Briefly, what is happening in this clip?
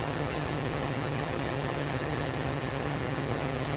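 Ship's engine-room machinery running steadily: a loud, constant low hum with a few steady high whines on top and the odd faint tick.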